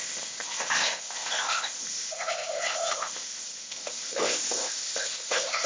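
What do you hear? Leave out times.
Fish pieces coated in turmeric sizzling in hot oil in an iron wok, with a spatula stirring and scraping against the pan.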